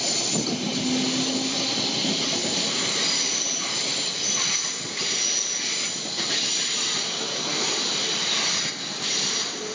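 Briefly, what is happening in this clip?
Class 450 Desiro electric multiple unit running along the platform close by, its carriages rumbling past.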